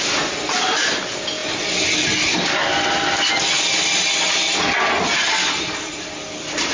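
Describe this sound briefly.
Envipco ULTRA 48 reverse vending machine running as containers are fed in, with bottles and cans rattling and clinking through its intake.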